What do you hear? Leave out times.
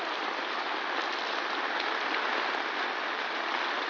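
Heavy rain pouring down steadily, a dense, even hiss of a prolonged downpour.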